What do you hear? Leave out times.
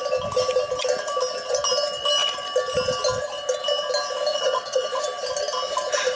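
Many bells on a grazing flock of sheep and goats ringing and clinking without pause, several pitches overlapping.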